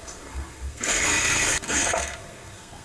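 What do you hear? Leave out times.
Industrial sewing machine stitching in two short runs.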